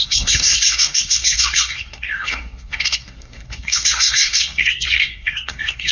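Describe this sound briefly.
A flock of budgerigars chirping and chattering.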